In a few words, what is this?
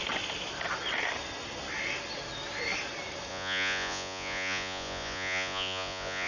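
chickens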